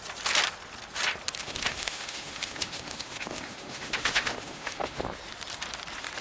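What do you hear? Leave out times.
Drawing on paper: a drawing tool scratching and rubbing across the sheet, with paper rustling, giving a dense run of scratchy crackles.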